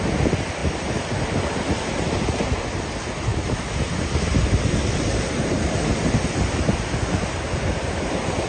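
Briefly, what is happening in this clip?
Gulf surf breaking and washing up a sand beach in a steady rush of waves, with wind buffeting the microphone.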